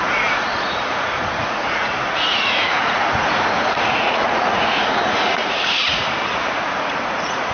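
Birds calling over steady outdoor background noise: one call about two seconds in, another around five and a half seconds in, with two short sharp clicks between them.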